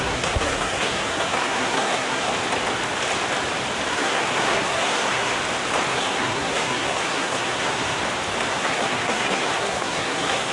Punto Franco Nord, Trieste, Italy - intense rain in hall
waiting for the rain to end
(SD702, AT BP4025)